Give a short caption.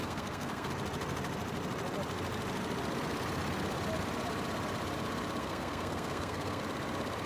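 34-head Yonthin computerised embroidery machine running, its many needle heads stitching together in a steady, rapid mechanical clatter.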